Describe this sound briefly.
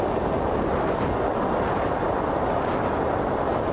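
Steady rush of wind over the microphone of a GoPro HD Hero riding on an FPV Raptor model plane in flight, mixed with the plane's motor and propeller running.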